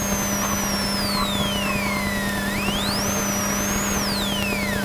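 Rally car heard from inside the cabin at speed: a high whine from the car drops steeply in pitch as it slows, climbs again for about a second as it picks up speed, then drops once more near the end, over steady engine and road noise and a constant low hum.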